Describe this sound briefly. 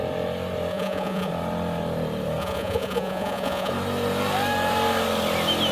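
An adventure motorcycle's engine running under load, its pitch wavering with the throttle, as the bike wades through deep muddy water, with the water churning and sloshing around it.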